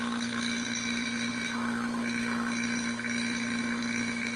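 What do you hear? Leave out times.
Old Marvac rotary vane vacuum pump running steadily, a steady hum with an even pulsing beneath it, as it pulls a vacuum on a sealed jar of water.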